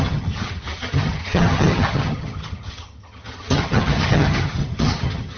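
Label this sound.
punching bag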